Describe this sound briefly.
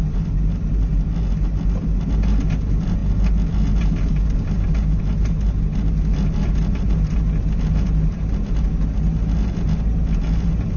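A car driving, heard from inside the cabin.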